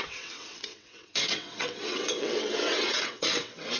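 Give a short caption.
Steel ruler and steel bicycle frame being handled: clinking, scraping and clattering.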